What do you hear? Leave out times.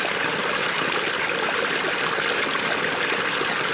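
A forest creek running.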